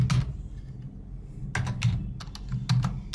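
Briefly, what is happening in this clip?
Computer keyboard typing: several quick runs of keystrokes with short pauses between them.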